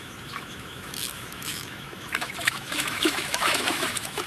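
Splashing and gurgling at the water's surface as a catfish strikes at a lure worked on the surface, in several short bursts that are loudest from about three and a half to four seconds in.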